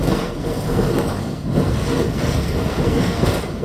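V3A-93 tram running along its track, heard from inside the car: a steady low rumble from the wheels and running gear, with irregular knocks and rattles.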